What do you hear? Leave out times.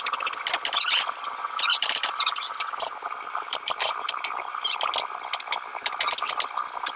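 Irregular sharp clicks and short scrapes.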